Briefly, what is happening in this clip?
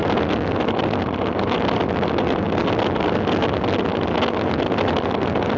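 Steady wind noise rushing over the microphone of a camera mounted on a bicycle descending a paved road at speed, mixed with the road noise of the ride. It runs loud and even, with no breaks.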